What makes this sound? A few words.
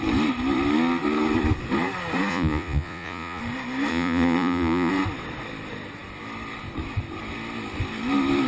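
quad engine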